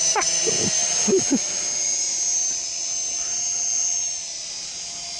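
DWI X35 toy quadcopter's motors and propellers whining in flight, a steady high whine with a slightly wavering pitch. The whine grows quieter about three and a half seconds in as the drone flies away.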